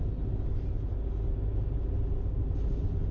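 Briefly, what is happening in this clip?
Fiat Ducato van's engine and road noise heard from inside the cab while driving, a steady deep rumble with an even engine hum.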